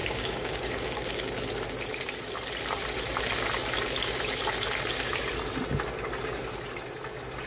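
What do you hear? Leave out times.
Chicken frying in hot oil.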